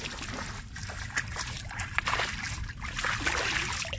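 Water sloshing and splashing with small irregular clicks and drips, over a steady low rumble.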